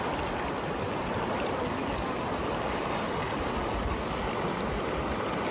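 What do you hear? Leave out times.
Shallow mountain river rushing over rocks: a steady wash of flowing water.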